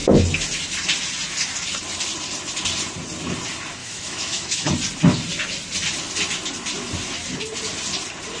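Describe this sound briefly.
Wet plaster being scooped by a gloved hand from a tub and smeared onto a brick wall: soft wet squelching and scraping, with a few sharper knocks.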